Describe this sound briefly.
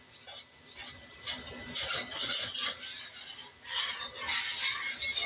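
A utensil stirring and scraping around a cast-iron skillet in irregular bursts of strokes, working beef broth into a flour roux for brown gravy, with a little sizzle from the hot pan.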